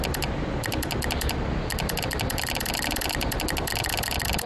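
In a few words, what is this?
clicks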